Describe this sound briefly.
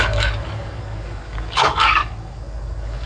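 Kitchen knife chopping through a bunch of caisin (choy sum) greens onto a plastic cutting board.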